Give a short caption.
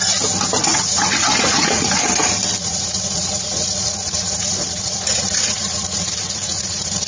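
Rice sizzling in a hot pan while a metal spoon stirs and scrapes it, clicking against the pan.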